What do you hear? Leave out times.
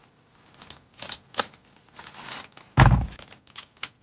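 Thin plastic wrapping crinkling and tearing in quick, irregular crackles as a new HEPA cabin air filter is unwrapped by hand.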